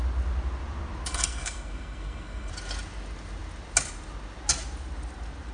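Short, sharp scrapes of a long-handled broom sweeping over gravel and dirt: a quick cluster early, then single strokes about a second apart, the loudest about three and a half seconds in. A steady low rumble runs underneath.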